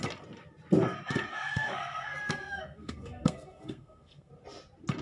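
Popcorn kernels popping now and then in a lidded stainless pan, sharp scattered pops as the batch nears its end. About a second in, a louder long crowing call sounds in the background for about a second and a half.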